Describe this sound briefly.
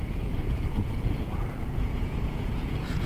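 Motorcycle riding at road speed, heard from the rider's seat: a steady low rumble of engine and wind.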